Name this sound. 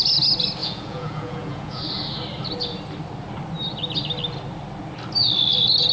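songbird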